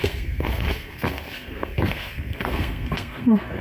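Footsteps on a dirt trail: quiet, irregular steps, several faint scuffs and crunches.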